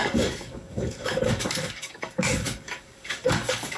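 A few faint knocks and scrapes from hands moving the scooter's metal steering stem tube and plastic front fork parts, spaced about a second apart.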